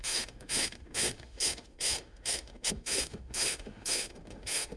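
Socket ratchet on an extension clicking in quick, even strokes, about two and a half a second, as it backs out the 10 mm bolts that hold the factory radio in the dash.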